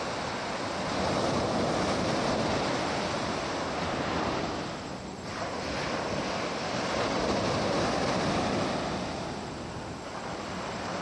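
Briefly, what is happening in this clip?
Ocean surf breaking on a beach.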